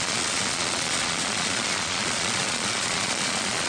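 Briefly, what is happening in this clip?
Ilyushin Il-14's Shvetsov ASh-82T fourteen-cylinder radial engine being started on its inertia starter. A thin whine comes first.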